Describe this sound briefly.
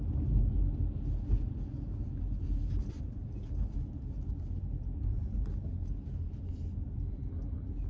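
Low, steady road and engine rumble inside a moving car's cabin, with a few faint clicks.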